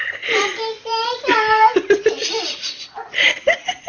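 A young child's high-pitched wordless vocalizing and giggling in short breathy bursts, with a few sharp clicks about halfway through.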